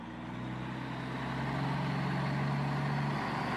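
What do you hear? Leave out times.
Truck engine running.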